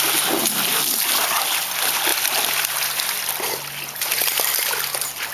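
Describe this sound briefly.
Pool water splashing and sloshing as dogs swim, paddle and clamber out over the pool steps, with a steady low hum underneath.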